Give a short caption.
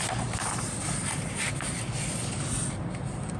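A printed paper instruction sheet handled and turned over, crinkling and rustling in a few short spells.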